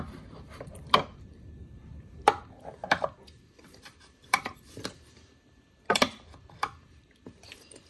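Wooden toy food pieces clacking against each other and against wooden crates as a child's hand rummages through them: about eight light knocks, spread out, with quiet rustling between.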